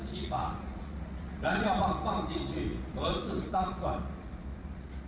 Different professionals are speeches against nuclear power, Zoom H4n+ Soundman OKM II
台北市 (Taipei City), 中華民國, 26 May 2013